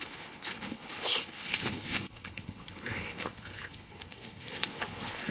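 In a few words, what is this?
pot lid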